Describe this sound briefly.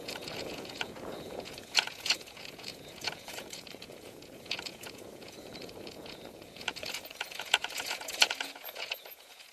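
Mountain bike riding down a dirt forest trail: tyres rolling over the soil with frequent sharp clacks and rattles from the bike as it hits bumps and roots.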